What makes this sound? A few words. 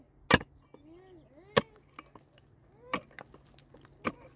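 strikes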